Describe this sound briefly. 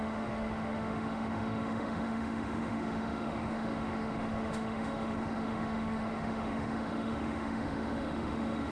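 Diesel engine and hydraulics of a MAN Kat bridge-laying truck running steadily, with a constant whine over the engine hum.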